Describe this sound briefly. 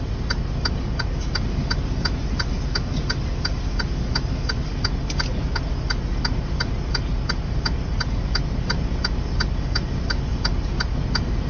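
Steady low rumble of the idling semi-truck's engine heard inside the cab.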